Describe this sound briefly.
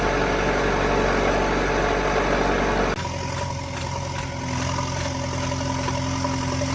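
Truck engine sound running steadily.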